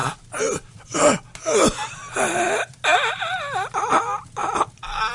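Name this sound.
human moaning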